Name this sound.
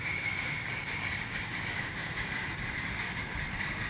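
miniature train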